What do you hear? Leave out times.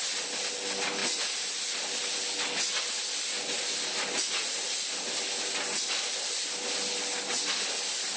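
Rotary premade-pouch bagging machine running: a loud, steady hiss with a constant hum underneath and frequent irregular clicks from its air-driven bag grippers and indexing turntable.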